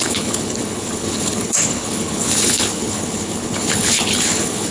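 Spoon-feeding sounds of a baby eating puree: a few soft clicks and smacks over low room noise, the sharpest a little under two seconds in.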